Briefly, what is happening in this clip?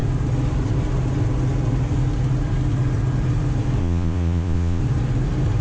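Combine harvester running at full throttle with its threshing units and header engaged: a steady, even engine drone under threshing load.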